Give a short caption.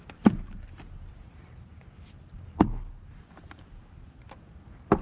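Splitting axe chopping maple rounds for firewood.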